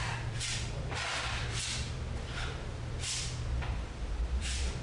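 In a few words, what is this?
filler spreader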